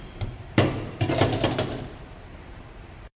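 A metal skimmer knocking against the rim of a clay pot as sweet potato balls are tipped into coconut milk: two sharp knocks about a second apart, then a second or so of softer clattering and splashing.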